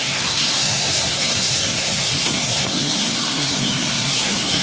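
Sunflower oil sizzling and bubbling steadily in a wok as flour-coated chicken wings deep-fry.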